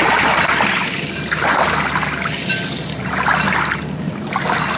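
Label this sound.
water splashing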